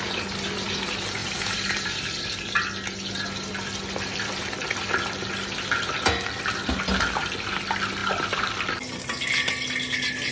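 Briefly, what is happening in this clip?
Battered calamari deep-frying in a pot of hot oil: steady sizzling and crackling of the bubbling oil.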